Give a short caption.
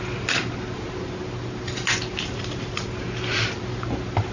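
Handling noise on a bathroom counter: a scattered series of sharp clicks and taps as small objects are picked up and set down.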